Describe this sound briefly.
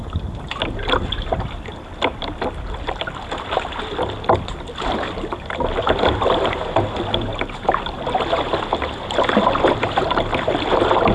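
Water splashing and lapping against a kayak's hull close to the microphone, with many short splashes.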